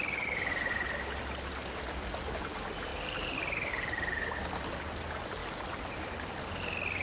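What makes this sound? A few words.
animal call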